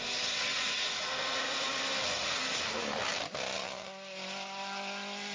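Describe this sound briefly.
Rally cars, among them a Ford Fiesta R2 and a Mini John Cooper Works WRC, driven flat out past the microphone one after another. Engines rev hard, rising and falling through quick gear changes and lifts, with tyre and loose-surface noise as they slide through the corners.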